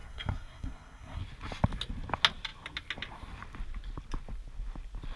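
A freshly landed albacore tuna thrashing on the aluminium deck, its tail beating out a rapid, irregular knocking with a few louder slaps about one and a half seconds in.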